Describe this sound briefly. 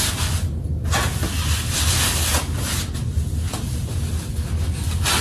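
Rustling and crinkling of a protective wheel cover as it is pulled off a new bicycle wheel, in several separate bursts.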